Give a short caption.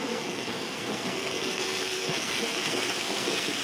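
Inside a moving commuter train carriage.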